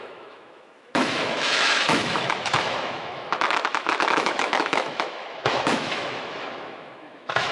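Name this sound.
fireworks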